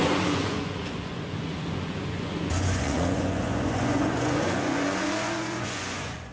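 Big-block Chevy V8 running on an engine dyno, steady at first and then revving up and back down in repeated swells. The sound cuts off abruptly just before the end and the revving picks up again.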